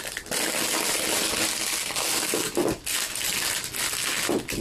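Clear plastic bag crinkling as it is pulled open and off a strip of small paint pots.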